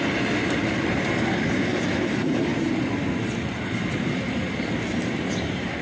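Steady low rumble of street traffic, slowly fading, with a few faint light clicks.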